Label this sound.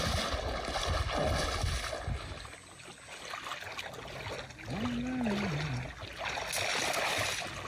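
wading water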